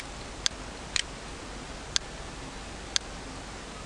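Computer mouse clicking: about six short, sharp clicks at uneven intervals over a faint steady hiss.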